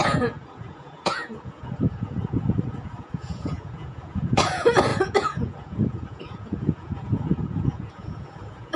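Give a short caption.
A woman coughing deliberately in about half a dozen separate bouts of harsh coughs, with short pauses between them: forced coughs put on for a challenge rather than a real cough.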